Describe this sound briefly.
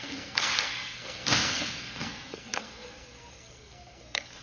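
Hockey play on a rink: a few sharp clacks of stick and puck, and bursts of scraping noise.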